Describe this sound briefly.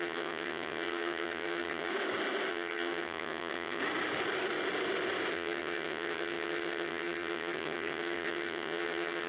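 A 1:16 radio-controlled Tiger I tank model driving, its drive running steadily, heard close up from a camera mounted on the tank. It makes a constant mechanical hum with hiss over it, with no change in level.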